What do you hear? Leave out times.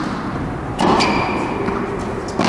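Tennis ball struck by rackets and bouncing on an indoor hard court during a rally: a few sharp pops that echo around the hall.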